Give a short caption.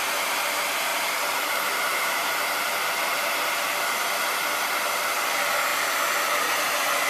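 Handheld hair dryer blowing steadily.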